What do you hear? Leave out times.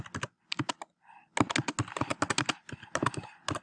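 Typing on a computer keyboard.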